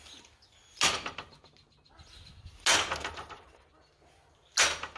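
Three heavy blows from a 4 lb mini sledgehammer, about two seconds apart, each a sharp crack with a short ringing decay.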